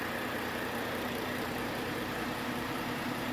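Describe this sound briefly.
Volvo D13M inline-six diesel engine running steadily on a test stand, its speed and loudness holding even throughout, during a test run of a used engine.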